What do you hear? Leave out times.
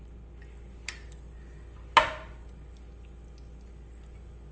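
Hands working a wet spice marinade into pieces of raw mackerel on a plate: faint wet squishing.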